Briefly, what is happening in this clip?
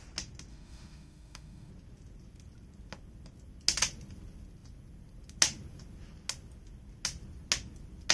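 Wood fire crackling: irregular sharp pops and snaps from burning firewood over a soft, low rumble of flame.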